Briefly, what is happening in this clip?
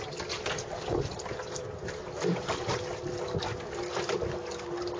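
Choppy water slapping and splashing against the hull of a small wooden Miracle sailing dinghy under way, with wind rushing over the microphone. A faint steady hum runs underneath.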